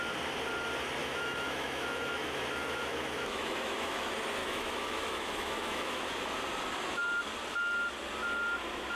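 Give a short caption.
Heavy bulldozer's diesel engine running steadily, with its reversing alarm beeping over it in an even series.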